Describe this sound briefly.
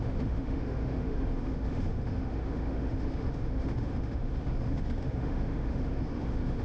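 Scania DC9-29-280 diesel engine of a Scania K280UD double-decker bus running steadily under way, heard from inside the passenger saloon with road noise.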